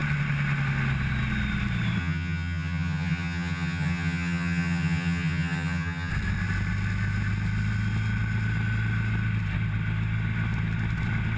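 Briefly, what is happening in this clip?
Motorcycle engine at track speed, heard close from the bike itself.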